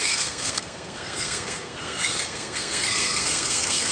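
Small electric RC crawler truck (WPL C14) running slowly over mud, its motor and gearbox giving a continuous buzzy, rasping whir mixed with scraping and rustling.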